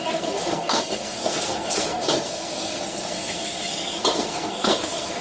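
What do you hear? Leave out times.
Noodles sizzling steadily in a hot iron wok as a metal ladle stirs and tosses them, scraping the wok and knocking sharply against it several times.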